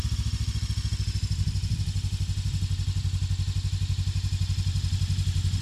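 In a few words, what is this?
motorcycle engine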